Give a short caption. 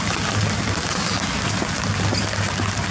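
Rain falling on a tent, heard from inside: a steady hiss with individual drops ticking irregularly on the fabric.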